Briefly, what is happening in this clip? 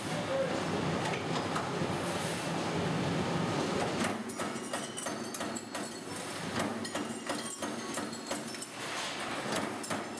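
Amada Pega 244 CNC turret punch press running, its ram striking in a rapid, continuous series of hits.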